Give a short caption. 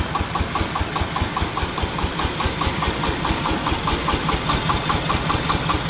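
Jiangdong single-cylinder diesel engine on a homemade tractor idling steadily, with an even, rapid chugging beat.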